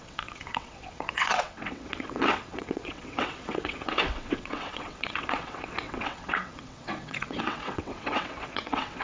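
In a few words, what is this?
chewing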